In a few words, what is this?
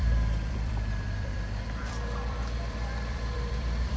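SUV engine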